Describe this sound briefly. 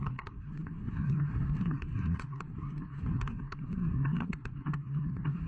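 Mountain bike descending a dirt trail, heard from a camera mounted on the bike: a steady low rumble of knobby tyres rolling over dirt, with frequent clicks and rattles from the bike jolting over bumps and roots.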